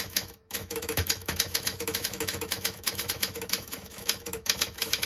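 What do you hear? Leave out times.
AMC (Alpina) manual portable typewriter being typed on at speed.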